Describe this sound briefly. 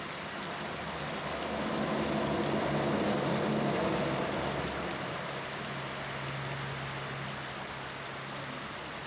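Shallow creek water running steadily over a rocky riffle.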